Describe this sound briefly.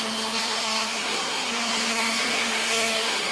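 Racing kart engine running at high, nearly steady revs, heard close up from on board.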